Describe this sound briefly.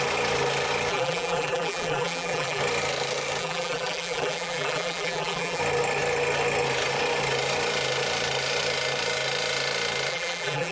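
Scroll saw running steadily, its reciprocating blade cutting a spoon blank out of 3/4-inch poplar. The cutting noise gets louder a few times as the blade works through the wood.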